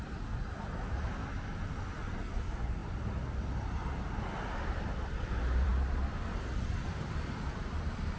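Road traffic: cars passing on the street, a steady low rumble that swells loudest about five and a half seconds in as one goes by.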